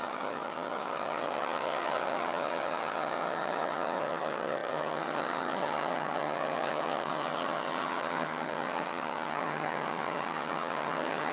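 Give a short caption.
Tractor-trailer trucks rolling past close by, a steady heavy rumble of engines and tyres.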